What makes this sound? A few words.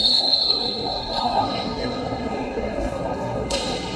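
whistle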